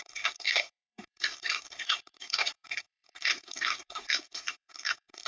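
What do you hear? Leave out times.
Virginia opossum crunching scattered dry food close to the camera.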